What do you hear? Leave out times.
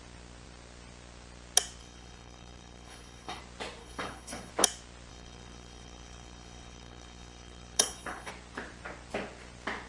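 Steady low electrical hum under scattered sharp clicks and light taps.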